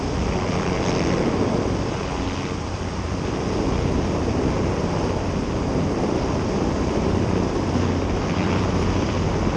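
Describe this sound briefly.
Sikorsky S-58T helicopter running steadily, a continuous turbine-and-rotor drone with a low hum, heard from the top of the tower.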